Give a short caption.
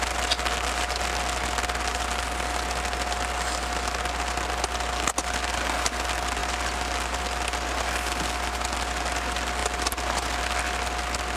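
Steady rain falling, an even hiss with no letup, with a thin steady tone and a low hum running underneath.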